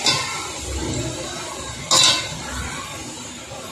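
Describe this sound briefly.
Hot mustard oil sizzling in two stretches, each cutting off abruptly. Between them come soft, quieter squelches of hands coating boiled potato balls in thick gram-flour batter.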